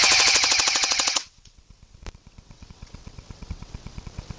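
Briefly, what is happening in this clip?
Airsoft guns firing on full auto: a near-continuous rapid rattle of shots.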